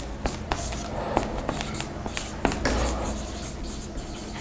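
Marker writing on a whiteboard: a string of short, irregular squeaks and scratches as the letters of a word are drawn.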